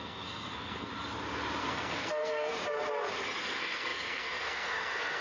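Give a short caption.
An Amtrak passenger train's horn sounds as the train approaches at speed, growing louder.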